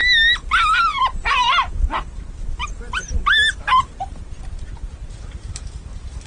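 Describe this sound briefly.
A hunting dog giving a quick run of short, high-pitched yelps and whines, excited at a mink hidden in the brush.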